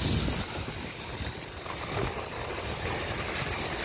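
Steady low rumble and hiss of wind buffeting the microphone outdoors, with road traffic beyond, a little stronger in the first half second.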